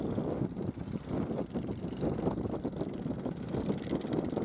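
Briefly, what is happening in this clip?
Fishing boat engine running, a continuous rough drone that swells and dips.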